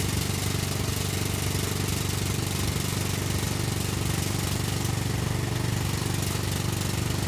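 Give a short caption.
Excavator-mounted hydraulic rock drill hammering steadily into rock over the constant running of the excavator's diesel engine.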